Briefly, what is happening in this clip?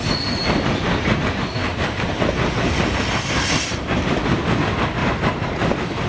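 Norfolk Southern coal train's hopper cars rolling past: steady wheel-on-rail noise with a clickety-clack rhythm of wheels over rail joints, and brief high-pitched wheel squeals a few times.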